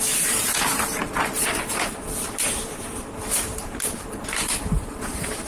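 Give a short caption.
Paper being handled on a desk.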